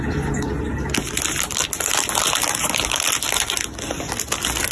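Plastic biscuit wrapper crinkling as the packet is handled and set down on the table. It starts about a second in, runs for about three seconds, then a few lighter crackles follow.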